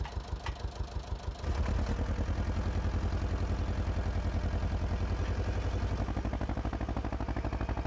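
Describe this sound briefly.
Ursus C-330 tractor's two-cylinder diesel engine idling with an even pulsing beat.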